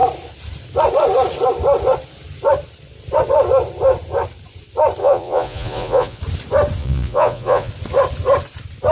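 A dog barking repeatedly in runs of short barks, with a wavering whine at the start.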